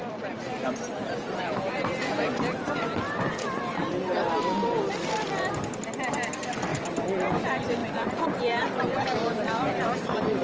Store Torv, Aarhus, Danmark - Store Torv
7 January 2019, 15:03